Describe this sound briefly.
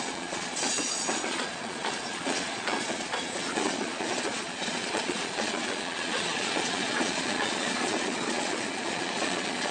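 A freight train of covered hopper wagons rolls past with a steady rumble.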